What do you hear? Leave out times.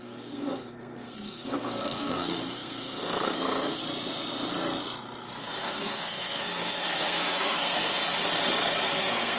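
Wood lathe spinning a wooden pepper-mill head while a hand-held turning tool cuts into it.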